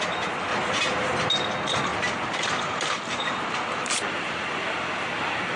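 Hand tools clinking and knocking against an F-35 landing-gear wheel during a tire change: about eight sharp clinks in the first four seconds, a couple with a short ring, over a steady background hiss.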